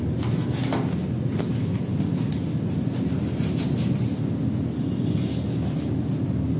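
Low steady room hum with faint, scattered scratchy rustles and light ticks.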